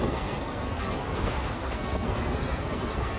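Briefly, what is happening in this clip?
Wind buffeting the microphone, together with the rumble of a vehicle driving along an unpaved dirt road. The noise is steady and heaviest in the low end.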